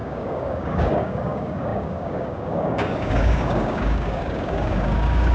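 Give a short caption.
Fuso dump truck's diesel engine running.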